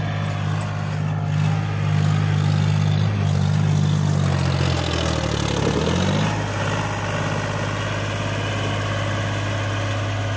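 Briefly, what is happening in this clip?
A John Deere tractor's diesel engine runs steadily as it hauls a trailer heaped with soil.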